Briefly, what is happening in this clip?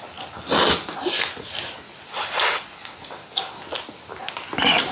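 Close-miked eating by hand: soft chewing and small wet mouth clicks from rice and spicy chicken curry.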